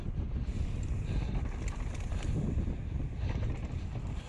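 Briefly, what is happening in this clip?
Wind buffeting the microphone over the rumble of mountain bike tyres rolling fast on a loose, rocky dirt trail, with scattered sharp clicks and knocks from stones and the bike jolting over bumps.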